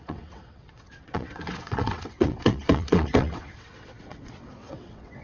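Square plastic nursery pot being knocked and worked with the hands to free a juniper's root ball, giving a quick run of about six sharp hollow knocks in the middle, with rustling and scraping of the pot around them.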